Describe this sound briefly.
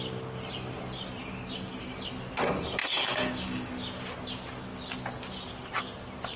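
Metal clinking and rattling from a trailer-mounted trimmer rack mount being tightened.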